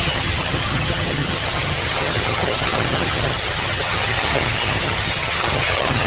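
Sea waves washing and breaking over and around rocks on a rocky shore, a steady surging wash. Wind gusts rumble on the microphone underneath.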